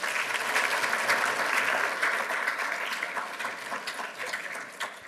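Audience applauding, a dense patter of many hands clapping that swells at once and dies away near the end.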